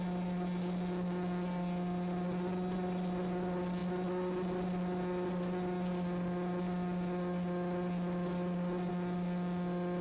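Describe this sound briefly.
RC model plane's motor and propeller running at steady throttle, recorded by an onboard camera: a loud, steady drone with only slight wavering in pitch.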